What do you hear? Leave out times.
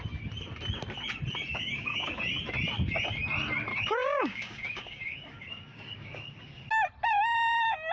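A farmyard flock of chickens calling and clucking continuously.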